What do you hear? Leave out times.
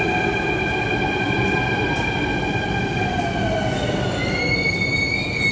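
Delhi Metro Violet Line train pulling into the platform and stopping.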